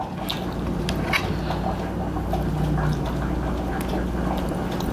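Steady bubbling of a pot of potatoes boiling on the stove, with a few light clicks of cutlery against a plate, a couple of them near the end.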